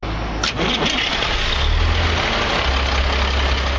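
Truck engine running, heard from inside the cab: a steady low hum under a noisy rumble, with a sharp click a little over half a second in.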